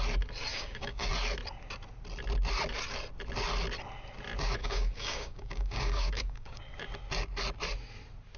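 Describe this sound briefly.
Round file rasping across the cutters of a 3/8-pitch chainsaw chain on a Stihl MS661's bar, sharpening the teeth by hand.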